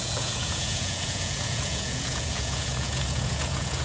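A steady low mechanical hum, like a motor running, with faint sizzling and light ticks as chopped vegetables are tipped into a hot pot of butter and flour.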